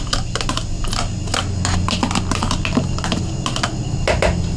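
A metal spoon tapping and scraping against a plastic container while knocking chopped parsley out into a bowl: a run of quick, irregular clicks.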